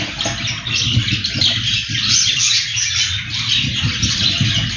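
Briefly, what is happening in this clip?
Budgerigars chirping and chattering in a continuous stream of quick, scratchy chirps.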